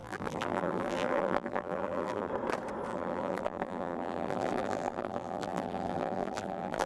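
Skateboard wheels rolling on rough concrete: a steady grinding rumble with sharp clicks now and then.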